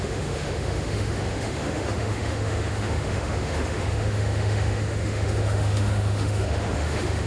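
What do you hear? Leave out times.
Creek water rushing steadily over a low weir and riffles, with a low rumble that swells and fades several times.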